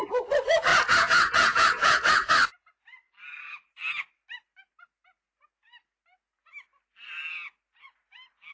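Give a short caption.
A primate calling.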